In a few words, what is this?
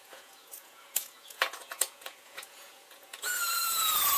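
electric screwdriver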